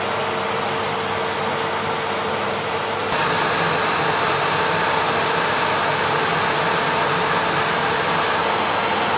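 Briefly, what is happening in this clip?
Bosch BGS21X320 bagless cylinder vacuum cleaner running steadily as its floor nozzle is pushed over a hard laminate floor: a rush of air with a thin high whine over it. A few times the sound shifts abruptly a little in level and pitch.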